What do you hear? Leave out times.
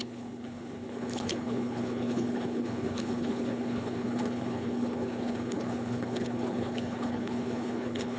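Steady electrical hum with a broad rushing noise, like a running kitchen appliance, with scattered small crackles and clicks as a toasted waffle is broken apart by hand, played in reverse.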